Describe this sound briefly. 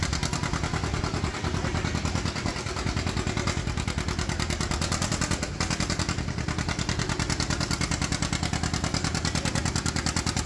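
Old green John Deere two-cylinder tractor engine under load pulling a weight sled, its exhaust making a rapid, even popping beat that holds steady throughout.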